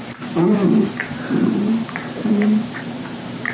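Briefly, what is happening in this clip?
Two small terriers, a West Highland white and a Cairn, play-wrestling and growling in about five short, low bursts, with a few sharp clicks between them.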